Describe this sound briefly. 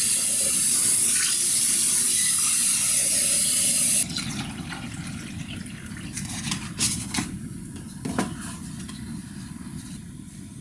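Breakfast kitchen sounds.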